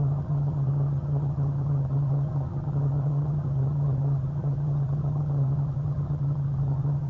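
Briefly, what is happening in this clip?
Toyota FJ Cruiser's V6 engine droning steadily at a cruise of about 45 mph, with tyre and road noise, heard from inside the cabin.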